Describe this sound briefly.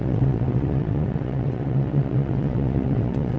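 Car running on a snow-covered road, heard from inside the cabin: a steady low drone of engine and tyre noise.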